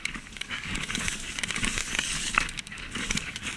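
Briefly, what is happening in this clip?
Downhill mountain bike ridden fast down a rough dirt trail: a continuous rattle and crunch of tyres and bike over the ground, with irregular sharp knocks as it hits bumps.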